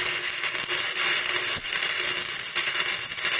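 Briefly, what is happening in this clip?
Electric arc welding on steel.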